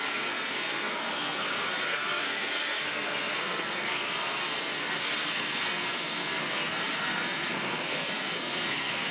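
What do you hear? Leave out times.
An Airbus A380's four GP7200 turbofan engines running at taxi power. The sound is a steady jet rush with a faint high whine.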